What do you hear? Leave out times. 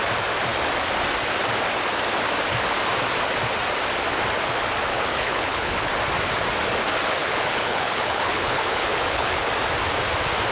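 Water splashing and churning steadily as a dense shoal of striped catfish (pangasius) thrashes at the surface in a feeding frenzy for pellet feed.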